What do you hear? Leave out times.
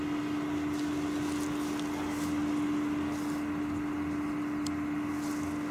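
A steady hum at one unchanging pitch over a light hiss, with a few faint clicks.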